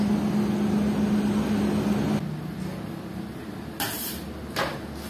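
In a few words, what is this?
kitchen appliance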